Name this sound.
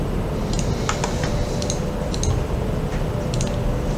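computer mouse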